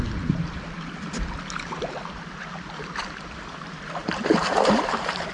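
Water splashing and gurgling as a hooked smallmouth bass is played to the side of the boat. The splashing swells about three and a half to four and a half seconds in as the fish nears the surface.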